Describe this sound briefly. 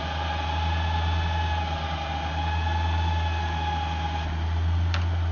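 The 8.1-litre Vortec V8 of a GMC C4500 bucket truck running steadily, with a steady high whine from the boom's hydraulics as the boom raises the bucket.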